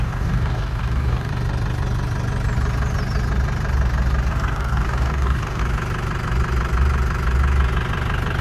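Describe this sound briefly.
A diesel engine idling steadily with a low, even rumble, most likely the converted LDV minibus's own engine.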